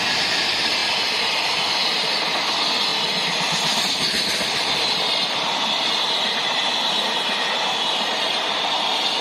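JR Freight EF210 electric locomotive passing close by, followed by a long run of loaded container flatcars rolling past on the rails, a steady loud rumble of wheels on track.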